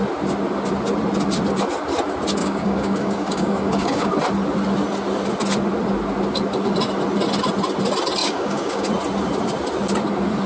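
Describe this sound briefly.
Wood lathe humming steadily as the spinning mulberry bowl's foot is worked by hand, with a rough scraping and rubbing against the wood.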